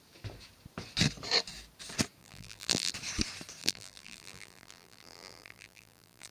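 Handling noise from the camera being picked up and swung round: a run of irregular knocks, clicks and rubbing scrapes, thickest in the first four seconds, then dying down to a few faint rubs.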